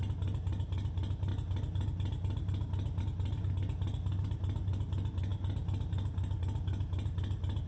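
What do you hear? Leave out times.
Harley-Davidson Sportster Iron 883's air-cooled V-twin idling steadily through Cobra Speedster Short slash-cut exhaust pipes, with a deep, even low tone. The engine runs a Vance & Hines Fuelpak FP3 tune that lowers the idle to 800 rpm.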